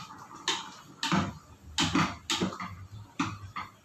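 A slotted spatula stirring a thick tomato stew in a stainless-steel pan, knocking against the pan in irregular sharp clicks about twice a second.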